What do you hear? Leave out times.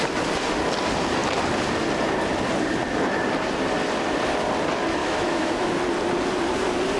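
Twin Yamaha 200 hp outboard motors running at speed through rough water, a faint engine whine that falls slowly in pitch as the boat goes by. Wind buffeting on the microphone and the hiss of wake and surf are as loud as the engines.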